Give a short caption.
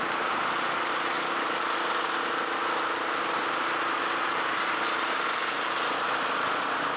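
Yamaha XT660's single-cylinder four-stroke engine running steadily at cruising speed, heard from the handlebars with wind and road noise.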